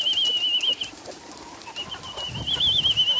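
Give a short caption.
Domestic pigeons cooing.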